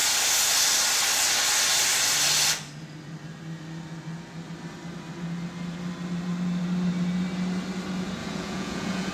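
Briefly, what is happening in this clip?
Engine start on an English Electric Lightning: a steady hum from the ground power unit.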